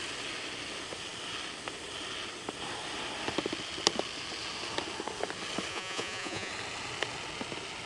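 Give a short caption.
Granular lawn fertilizer (Scotts Turf Builder UltraFeed) pouring from its bag into a broadcast spreader's plastic hopper: a steady hiss of granules pattering.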